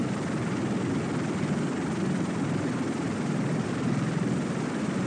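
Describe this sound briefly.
CH-53 heavy-lift helicopter flying: steady, heavy rotor and turbine noise.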